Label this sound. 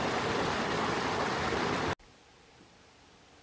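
rushing noise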